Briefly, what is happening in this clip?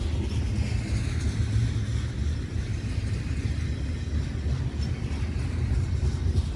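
Double-stack intermodal freight cars rolling past.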